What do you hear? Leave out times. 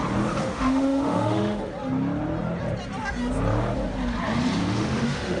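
A car doing burnouts and donuts: its engine revs up and down over and over while the tires squeal on the pavement. Spectators' voices and laughter mix in.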